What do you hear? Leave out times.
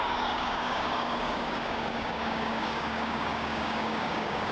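Heavy trucks driving past on a highway: steady engine and tyre noise.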